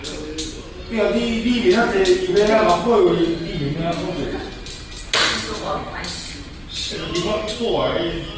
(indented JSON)
{
  "title": "彰化聖王廟, Changhua City - play chess",
  "date": "2017-03-18 15:27:00",
  "description": "Inside the temple, Bird call, The old man is playing chess",
  "latitude": "24.08",
  "longitude": "120.54",
  "altitude": "22",
  "timezone": "Asia/Taipei"
}